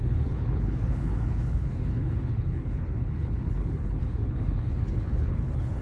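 Steady low rumble of a car in motion, road and engine noise heard from inside the vehicle.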